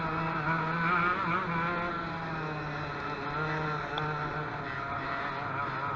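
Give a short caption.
Racing dirt kart engine heard close up from the onboard camera, its revs falling and rising again through the corners.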